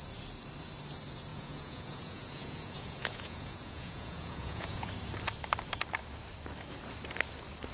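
A loud, steady, high-pitched chorus of cicadas buzzing in summer trees. From about halfway in, scattered light footsteps on pavement.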